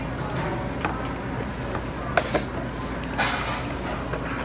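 A few light clicks and a short scraping rustle as a thermostat and its cardboard box are handled on a cutting board, over a steady low background hum.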